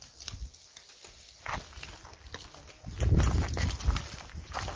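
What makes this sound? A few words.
footsteps, bleat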